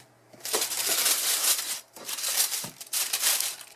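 Shoebox tissue paper crinkling as hands fold it over a pair of sneakers and press it down, in about three bursts of rustling.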